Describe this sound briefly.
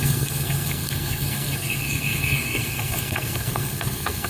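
Small hooves of Nigerian Dwarf goat kids tapping and clattering on a wooden cable-spool tabletop and plank ramp: an irregular scatter of sharp knocks.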